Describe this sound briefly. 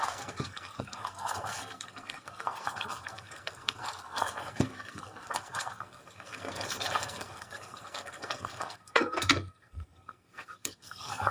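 Thick ginger and brown-sugar syrup boiling hard on high heat in a stainless steel pot, stirred continuously with a wooden spatula. The sound is a sloshing, bubbling noise that swells and fades with the strokes, with a few light knocks of the spatula against the pot.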